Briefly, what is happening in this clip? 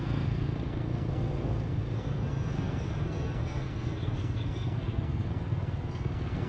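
Street traffic of motorbikes and scooters running past, a steady low engine-and-road rumble, with people's voices mixed in.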